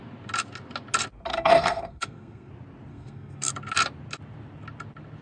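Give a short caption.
Small steel parts being handled: a set screw and a square-tube locking sleeve worked on a spring post, giving a string of light clicks and taps.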